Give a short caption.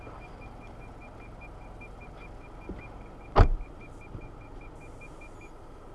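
Car driving, heard from inside the cabin.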